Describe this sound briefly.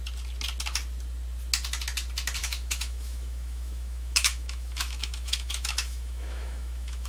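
Typing on a computer keyboard: quick runs of keystrokes with pauses between them, over a steady low hum.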